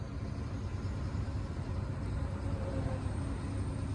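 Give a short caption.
Steady low rumble of a truck's engine and road noise heard inside the cab while driving.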